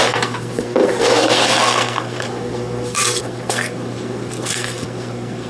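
Spice bottles being handled and a plastic flip cap on a spice jar being opened: a few short rustles and clicks, with a longer rustle about a second in.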